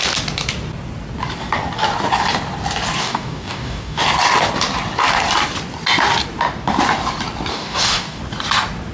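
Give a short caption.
Blind-box packaging crinkling as it is handled and opened by hand.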